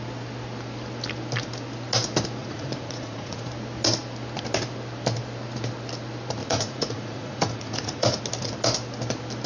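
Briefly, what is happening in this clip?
Typing on an ASUS K60I laptop's keyboard.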